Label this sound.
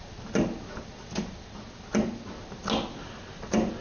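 wooden linkage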